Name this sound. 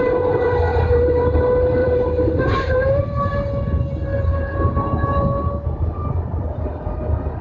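horn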